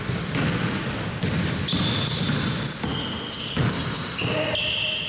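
Indoor basketball game play: a basketball bouncing repeatedly on the court, with many brief high squeaks of players' sneakers on the floor at shifting pitches.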